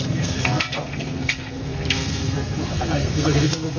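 Food sizzling in a wok and a metal spatula scraping and knocking against it, a stall cook stir-frying noodles or fried rice, with short sharp clicks scattered throughout over a steady low hum.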